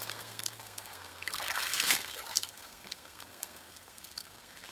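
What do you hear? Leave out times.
Hands splashing and sloshing in shallow muddy water while groping along the bottom for catfish.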